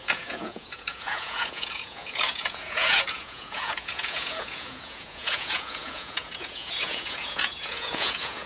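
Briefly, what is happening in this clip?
Songbirds chirping in the background.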